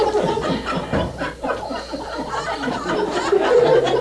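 An audience laughing and chuckling, with the cast on stage joining in.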